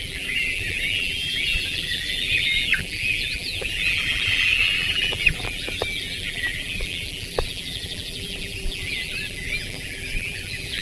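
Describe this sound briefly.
A chorus of woodland songbirds, many overlapping chirps and trills, over a steady low rumble and hiss from the outdoor nest-camera microphone.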